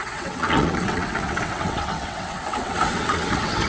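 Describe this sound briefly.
Diesel engine of heavy earthmoving machinery running under load, with frequent sharp clanks and knocks over a rough rumble.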